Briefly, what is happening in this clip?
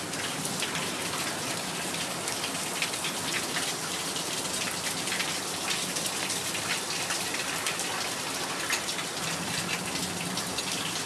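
Steady rain falling, with many single drops ticking and spattering close by.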